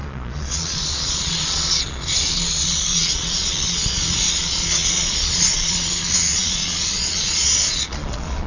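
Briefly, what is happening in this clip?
Aerosol spray-paint can hissing as paint goes onto a concrete wall.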